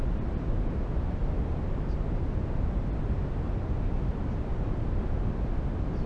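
Steady low rushing noise, strongest in the bass, with no rhythm or tune: the background noise bed of a subliminal audio track.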